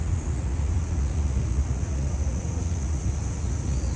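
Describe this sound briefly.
Steady hiss and low rumble of room audio picked up by a monitoring camera.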